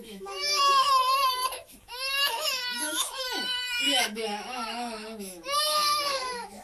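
Infant crying in a series of loud, high-pitched wails, each lasting a second or two with short breaks between them.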